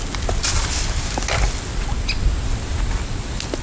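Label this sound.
outdoor ambience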